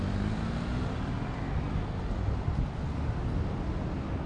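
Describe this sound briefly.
City road traffic going by, with a steady noisy rush and heavy low rumble. Now and then a passing vehicle's engine rises in pitch as it speeds up.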